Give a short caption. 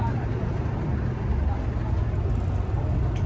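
Street traffic noise.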